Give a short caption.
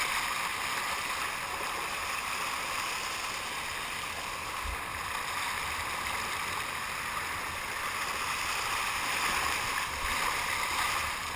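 Water rushing and splashing along a touring kayak's hull as it is paddled hard, the paddle blades churning the surface on each stroke.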